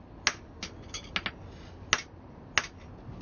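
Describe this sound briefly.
Hand hammer striking red-hot steel on an anvil, each blow leaving a high metallic ring.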